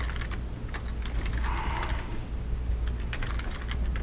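Computer keyboard being typed on: irregular runs of key clicks as an email address and password are entered, over a steady low hum.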